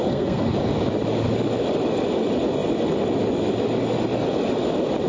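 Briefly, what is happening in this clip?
Steady wind rush on a motorcycle-mounted camera while riding at speed, with the motorcycle's engine and road noise underneath; a short low engine hum comes and goes several times.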